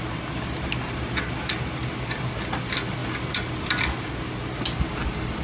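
Scattered light clicks and ticks of hand tools being handled, irregularly spaced with one sharper click just before the middle, over a steady low hum.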